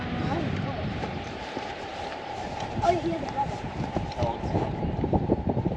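Footsteps of people walking over grassy, stony ground, with wind rumbling on the microphone; the steps come through more clearly in the second half.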